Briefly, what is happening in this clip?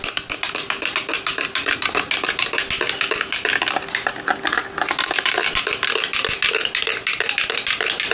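Metal teaspoon clinking rapidly against the inside of a drinking glass as powder is stirred into tomato juice.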